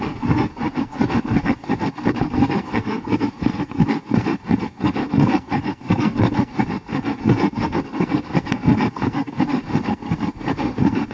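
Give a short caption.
Wind buffeting and handling rumble on a hand-held action camera's microphone carried at a run: a constant rough rumble full of quick, uneven knocks.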